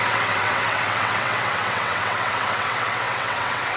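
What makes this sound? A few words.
motorcycle engine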